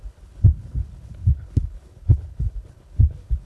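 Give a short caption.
A person's heart beating at rest: a steady, even rhythm of paired low thumps, the lub-dub of each heartbeat.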